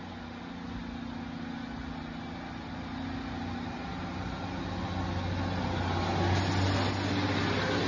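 Northern Class 150 Sprinter diesel multiple unit running past along the platform, its underfloor diesel engines droning steadily and growing louder as it draws level. A hiss of wheels on rail joins about six seconds in.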